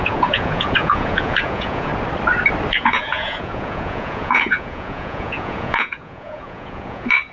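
A metal serving spoon clinking against a glass bowl and the plate as chicken curry is spooned onto rice. It makes several sharp separate clinks, the loudest near the end, and before them come softer quick clicks as rice is worked by hand on the plate.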